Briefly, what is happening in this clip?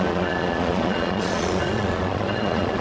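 MBTA HSP46 diesel locomotive and its bi-level commuter coaches moving past slowly, with steady loud engine rumble and rolling-stock noise.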